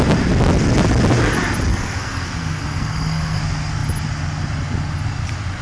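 Car engine running: a loud rushing noise dies down about a second in, leaving a steady low idle.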